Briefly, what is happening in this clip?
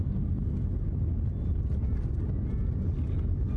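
Car driving along: a steady low rumble of engine and road noise heard inside the cabin.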